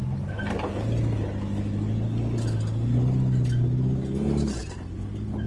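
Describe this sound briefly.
Small four-cylinder rock-crawler engines pulling at low speed over boulders, revving up and easing off several times. Scraping and knocking of tyres and underbody against rock at intervals.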